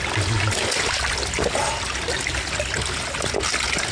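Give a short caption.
Shallow muddy water trickling over stones and mud, with scattered small splashes and knocks as catfish are grabbed by hand from the water and dropped into a wicker basket.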